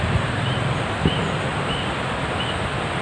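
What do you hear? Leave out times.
Outdoor ambience: a steady background hiss.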